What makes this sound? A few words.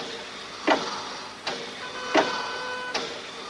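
taps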